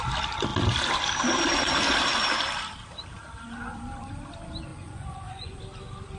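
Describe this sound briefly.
Muddy river water sloshing and splashing around a man wading through it.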